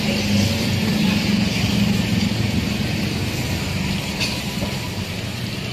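Duck pieces deep-frying in a large pot of hot oil: a steady bubbling sizzle over a continuous low rumble.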